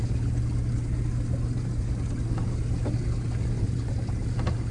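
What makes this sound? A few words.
outboard motor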